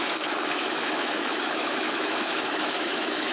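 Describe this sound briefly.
Water running and splashing steadily into concrete koi ponds from inlet pipes, a continuous rushing.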